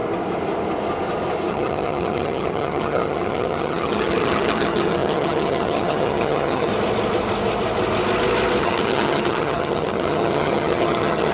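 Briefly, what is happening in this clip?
A string of railroad tank cars rolling slowly past, wheels rumbling and clacking over the rails, with a thin high wheel squeal whose pitch slowly rises.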